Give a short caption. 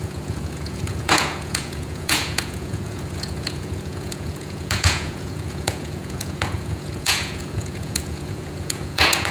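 Wood logs burning in a fireplace, crackling.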